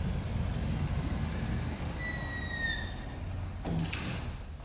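Glass entrance door being opened and swinging shut. There are latch clicks near the start, a short high squeak about halfway, and a clack about three-quarters of the way through. Under it runs a low rumble of street traffic that fades as the door closes.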